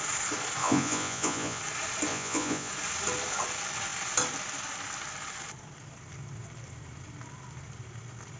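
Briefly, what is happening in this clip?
Onions, curry leaves and diced potato sizzling in oil in a kadai while a steel spatula stirs them, with repeated scrapes and knocks of the metal spatula against the pan.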